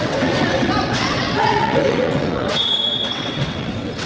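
Gym basketball game sounds: a ball dribbling on the hardwood under crowd voices, then a single steady, high referee's whistle blast about three quarters of the way through, stopping play for a foul.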